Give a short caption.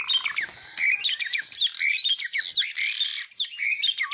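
Male Asian pied starling (jalak suren) singing a long, nearly unbroken run of quick, varied notes and glides, with a few short breaks.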